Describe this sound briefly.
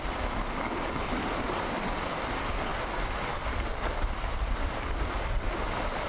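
Steady rushing noise of skiing downhill while filming: wind buffeting the camera microphone and skis sliding over hard-packed snow.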